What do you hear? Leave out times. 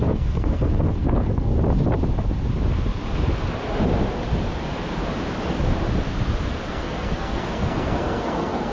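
Street ambience of road traffic passing on a city street, with wind buffeting the microphone: a steady low rumble that swells now and then as vehicles go by.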